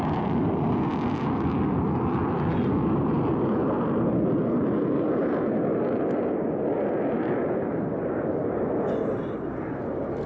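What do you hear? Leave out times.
Jet engine roar from a four-ship diamond of Blue Angels F/A-18 Hornets flying overhead.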